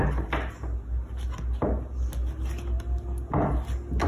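A tarot deck being shuffled by hand overhand, with about five sharp card slaps, the loudest about three quarters of the way through.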